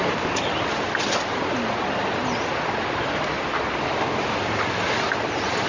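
Steady outdoor background noise, an even hiss, with a few faint clicks and two short high chirps.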